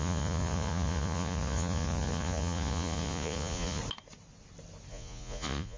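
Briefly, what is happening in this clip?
A dog barking a few times.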